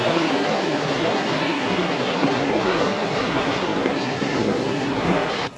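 Ocean surf washing up onto a sandy beach: a steady rush of breaking waves that swells and eases gently.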